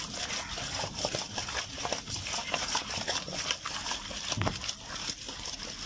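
Hands rubbing cleaned fish with salt in a metal bowl of water: a steady wet squelching and scrubbing made of many small clicks and splashes.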